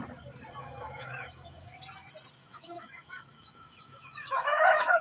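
Bird calls, the loudest a single pitched call about four and a half seconds in that lasts under a second.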